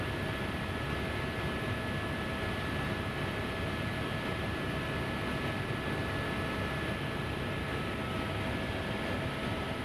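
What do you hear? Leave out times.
Tour helicopter in flight heard from inside the cabin: a loud, steady rush of engine and rotor noise with a steady high whine running through it.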